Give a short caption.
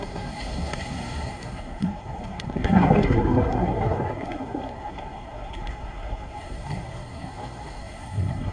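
Scuba diver breathing through a regulator underwater.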